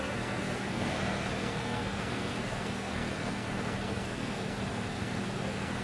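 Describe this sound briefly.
Steady background noise with a constant low hum and faint, indistinct voices.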